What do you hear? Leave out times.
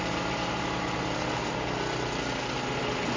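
Engine running steadily at idle, an even drone with no changes in speed.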